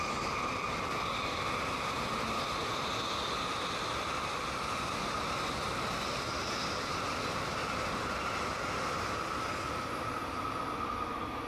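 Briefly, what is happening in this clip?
Tokaido Shinkansen bullet train passing at moderate speed.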